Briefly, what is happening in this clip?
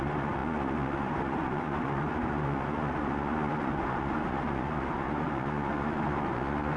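Inside the cabin of a Boeing 757-200 in cruise at 37,000 feet: a steady rush of airflow and engine noise, with a few low steady hums beneath it.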